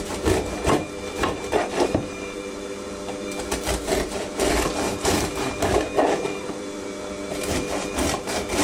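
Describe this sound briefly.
Serrated bread knife sawing through a crusty sourdough loaf in several bouts of crackly strokes, with the crust crunching. Under it runs the steady hum of a home electric mixer motor kneading bread dough.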